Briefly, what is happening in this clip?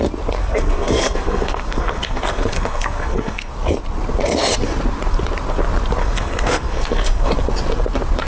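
Eating sounds from mouthfuls of whipped-cream cake taken by the spoonful: wet mouth smacks and chewing clicks, irregular and continual.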